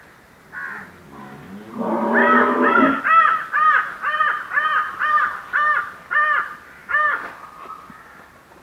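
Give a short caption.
An animal calling.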